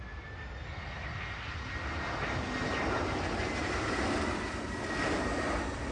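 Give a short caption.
Airbus A320-214's CFM56 turbofan engines on final approach as the jet passes low overhead.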